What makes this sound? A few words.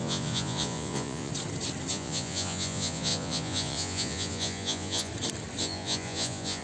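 fish scaler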